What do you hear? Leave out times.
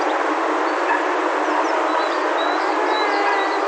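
Parrot Disco fixed-wing drone's electric motor and three-blade propeller running in flight.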